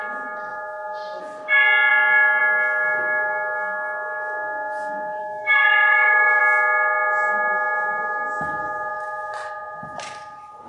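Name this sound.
bell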